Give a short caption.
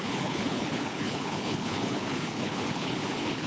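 River in flood after heavy rain, its muddy water rushing and churning in a loud, steady torrent.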